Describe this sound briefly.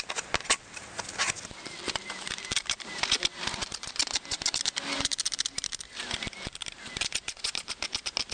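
Shears snipping along the cut edges and corners of a plastic rain gutter, trimming them smooth.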